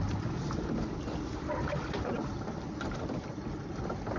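Wind and choppy water lapping around a small open boat, with a few scattered light knocks and clicks as a pot line is hauled in over the side.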